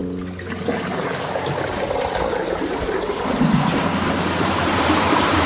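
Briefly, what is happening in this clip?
Water surging and sloshing against the rock walls of the Devils Hole pool, earthquake-driven seiche waves bouncing back and forth in the narrow chasm.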